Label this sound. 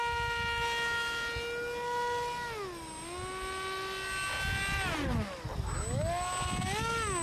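RC plane motor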